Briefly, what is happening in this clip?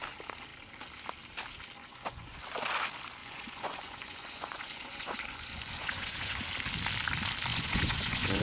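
Pork fat sizzling as it renders in a cast iron kettle over a wood fire.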